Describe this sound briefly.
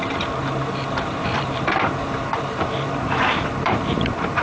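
Irregular sharp clicks and knocks of plastic frame parts being fitted by hand on a corrugated-plastic housing.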